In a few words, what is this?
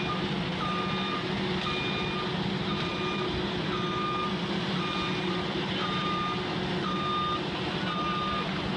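boom lift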